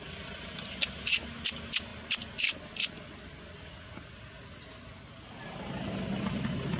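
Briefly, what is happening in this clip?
A vehicle passing.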